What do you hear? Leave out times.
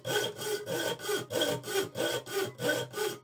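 Homemade jeweler's saw cutting through the steel of a used table saw blade.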